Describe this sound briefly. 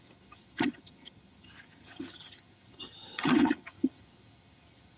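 A few short knocks of loose oil palm fruitlets being picked up by hand and dropped into a plastic bucket.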